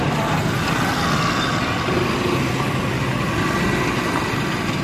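A vehicle engine running steadily amid continuous background noise.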